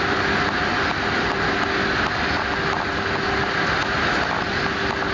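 Class 186 electric locomotive running steadily at speed: an even rumble and rush of running noise with a steady mid-pitched hum from the drive.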